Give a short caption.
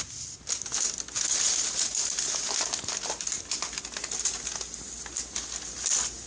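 Brown packing paper and cardboard crinkling and rustling as a cat rummages through a delivery box: a long run of irregular crackles.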